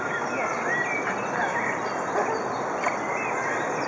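Songbirds chirping with many short whistled calls over a steady background hiss.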